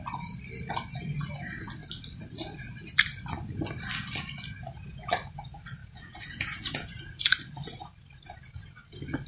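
Dog eating snacks off a paper plate: faint, irregular wet chewing and smacking with scattered clicks, a few sharper ones standing out.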